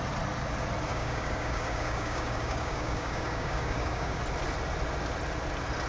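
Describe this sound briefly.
Steady engine drone and road noise inside a semi-truck cab at highway speed.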